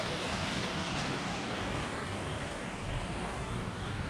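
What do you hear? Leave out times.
Rushing water by a garden pond.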